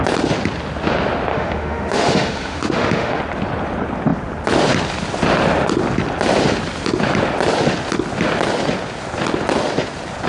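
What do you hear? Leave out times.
Fireworks battery of 25 mm tubes firing: a rapid string of launch reports and bursting shells.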